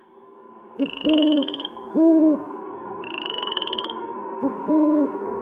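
Owl hooting: a short hoot followed by longer ones, in two groups, with a high pulsing trill heard twice between them.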